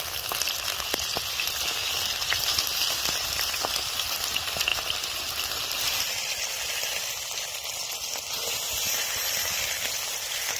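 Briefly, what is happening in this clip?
Pieces of white fish and salmon frying in hot oil in a cast-iron skillet over a campfire.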